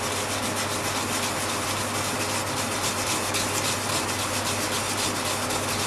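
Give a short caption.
Japanese mountain yam (yamaimo) grated by hand on a grater: a continuous, fast back-and-forth rasping rub, broken by a few short pauses.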